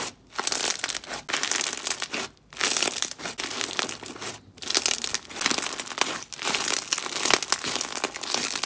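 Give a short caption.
Crunchy bead-filled slime worked by hand, crackling and popping. Soft scattered crackles come as fingers poke it.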